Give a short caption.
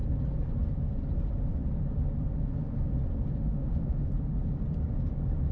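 Vehicle driving, a steady rumble of engine and tyres on the road heard from inside the cab.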